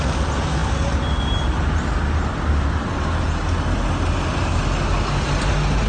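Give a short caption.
Steady low rumble of road traffic.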